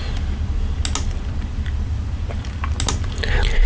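A few sharp clicks of computer keyboard keys as a card number is typed in: a pair about a second in and a quick cluster near the end, over a faint low hum.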